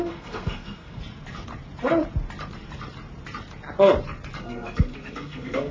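African grey parrot giving short word-like calls in mimicked speech, three of them about two seconds apart, with a few low knocks in between.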